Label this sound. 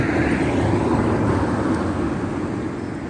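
vehicle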